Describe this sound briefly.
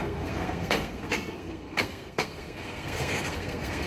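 Loaded container wagons of a freight train rolling past close by: the steel wheels click over the rail joints again and again over a steady rumble.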